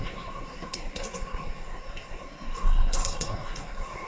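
A few scattered clicks from a computer keyboard and mouse as code is copied and pasted, including a keyboard shortcut press near the end, over a faint steady tone.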